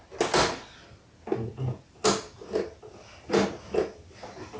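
Portable embroidery machine's needle mechanism clicking and knocking as its handwheel is turned by hand: four sharp clicks about a second and a bit apart, with softer taps between. The mechanism turns lightly rather than binding.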